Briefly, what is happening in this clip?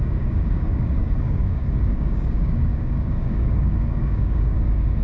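Steady road noise of a car driving at an even speed: tyre roar and engine drone, strongest in the low end, with no changes.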